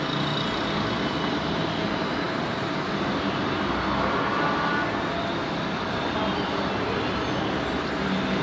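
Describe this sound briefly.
City street traffic: a steady wash of passing cars and engines over a faint constant hum.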